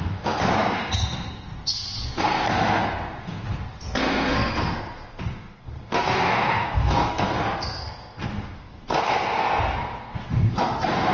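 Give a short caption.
A squash rally.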